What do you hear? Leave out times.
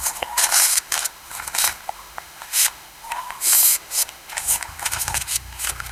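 Paper sheets rustling and crinkling as they are handled and folded by hand, in quick irregular crackles.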